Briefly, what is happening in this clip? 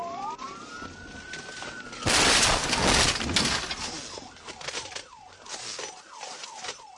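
Police car siren wailing in slow rising and falling sweeps, heard from inside the speeding patrol car over road noise.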